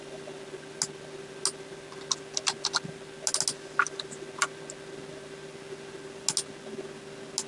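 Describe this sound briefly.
Computer keyboard keys pressed in scattered, irregular clicks.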